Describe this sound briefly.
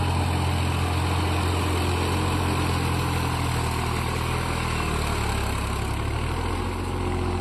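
Massey Ferguson 4WD tractor's diesel engine running steadily under load as it pulls a rotary tiller through wet, muddy soil.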